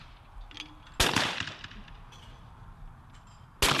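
Two shotgun shots from a Longthorne 12-bore, fired at a clay target: one about a second in and one near the end, each a sharp report that rings away briefly.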